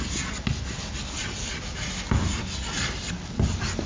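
Chalk writing on a blackboard: a dry scratching as the letters are drawn, with four sharp taps as the chalk strikes the board.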